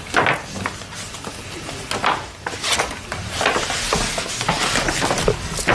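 Rustling and crinkling of a paper gift bag being rummaged through by hand, with scattered light knocks and clicks.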